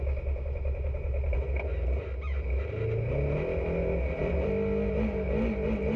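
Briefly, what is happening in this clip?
Polaris RZR side-by-side engine revving as it pulls away from a stop.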